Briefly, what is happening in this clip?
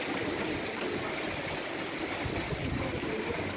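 Hail mixed with rain pelting the paving, steps and parked cars: a steady, dense hiss of many small impacts.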